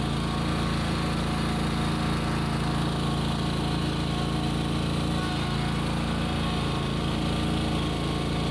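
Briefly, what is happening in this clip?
Ride-on lawn mower engine running steadily at working speed.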